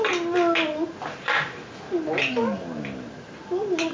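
Drawn-out vocal calls sliding down in pitch: one through the first second, then several overlapping between two and three seconds in, with a sharp click about one and a half seconds in.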